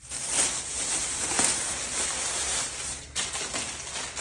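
Plastic packaging and shopping bags crinkling and rustling as they are handled, in an irregular crackle.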